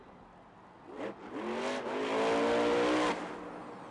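Monster truck's engine revving hard twice, rising in pitch, holding high revs for about a second, then dropping off sharply about three seconds in as the truck rolls over.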